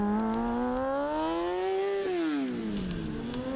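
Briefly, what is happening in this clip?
Sport motorcycle engine revving up and falling back again and again during stunt riding, the pitch climbing and dropping in long sweeps.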